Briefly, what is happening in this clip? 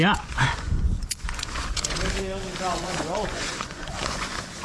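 Ice tools being swung into steep water ice: irregular sharp strikes of the picks biting in, along with kicks and the clink of metal climbing gear such as carabiners on a quickdraw.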